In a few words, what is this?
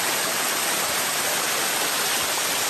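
stream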